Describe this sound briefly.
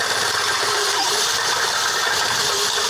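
Makita HP001G 40V cordless hammer drill boring into hard concrete with a 7/8-inch masonry bit, running loud and steady under load.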